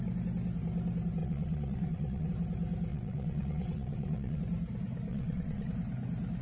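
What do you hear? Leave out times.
2018 Harley-Davidson Freewheeler trike's Milwaukee-Eight V-twin idling steadily through 4-inch DNA megaphone slip-on mufflers, a deep, even lumpy rumble. It sounds deep because the stock catalytic converters stay in place.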